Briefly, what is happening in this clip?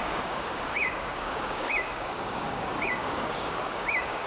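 Outdoor rainforest ambience that comes in after a moment of silence.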